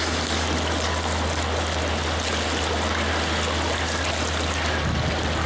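Lapping lake water, an even wash of noise over a steady low hum.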